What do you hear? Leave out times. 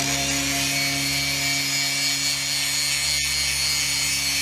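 Angle grinder with a cutoff disc running at speed.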